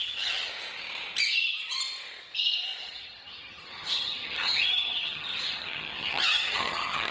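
Caged parrots chirping and squawking in short, high calls, roughly two a second.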